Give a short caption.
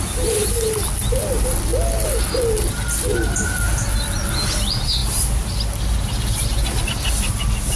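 A pigeon cooing.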